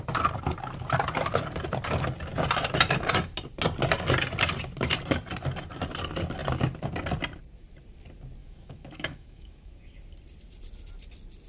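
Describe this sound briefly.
Toothbrush scrubbing plastic speaker housings, rings and metal mesh grilles in a tub of soapy water, with the parts handled and knocked against each other.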